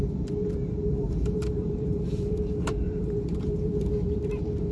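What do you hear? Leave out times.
Cabin noise inside an Airbus A330neo taxiing on its Rolls-Royce Trent 7000 engines: a steady low rumble with one steady mid-pitched tone over it, holding level without any spool-up.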